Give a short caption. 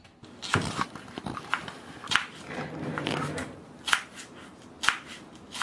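Kitchen knife slicing the white stalk of a green onion on a plastic cutting board.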